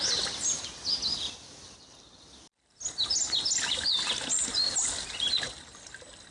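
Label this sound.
songbirds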